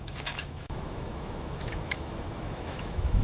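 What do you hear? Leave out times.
Light metallic clicks and taps from a steel tube table frame being lifted and carried.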